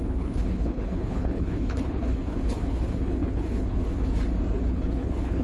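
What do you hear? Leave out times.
Tatra KT4D articulated tram running, a steady low rumble with a few faint clicks.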